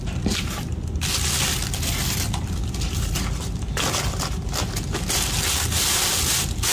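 Plastic bag and brown paper crinkling and rustling as they are handled and smoothed over a worm bin, with a few sharper crinkles about three and a half seconds in and near the end.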